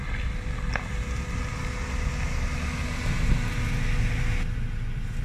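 Steady low rumble of a motor vehicle, likely a car, with a faint steady hum over it and a single click about a second in.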